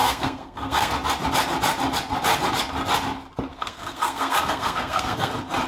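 Fine-toothed hand saw cutting a white skirting board moulding in a wooden miter box, with quick back-and-forth strokes as the cut nears its end. The strokes break off briefly about half a second in and again about three and a half seconds in.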